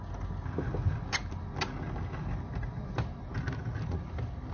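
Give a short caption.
Clicks and knocks from the controls of a Goldstar window air conditioner being worked.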